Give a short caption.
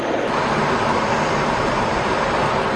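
F-16 fighter jet in flight: engine and rushing airflow noise picked up by a camera in the cockpit, steady and loud.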